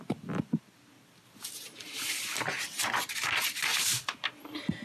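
Paper rustling as a model kit's instruction booklet is opened and its pages are turned and pressed flat by hand, a few light clicks first, then a louder stretch of crinkling and rubbing in the middle.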